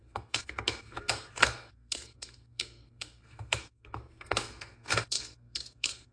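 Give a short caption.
Plastic pill organizer being handled: hinged compartment lids clicking open and snapping shut, and capsules being dropped into the plastic compartments. Many quick, irregular clicks and taps.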